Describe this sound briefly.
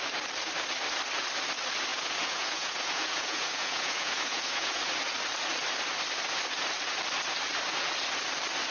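Heavy thunderstorm downpour.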